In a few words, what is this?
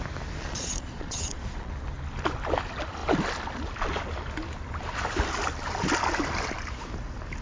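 fish splashing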